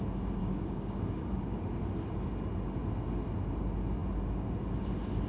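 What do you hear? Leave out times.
Boeing 737 cabin noise on the landing approach: a steady rumble of engines and airflow with a constant low hum, heard from inside the cabin.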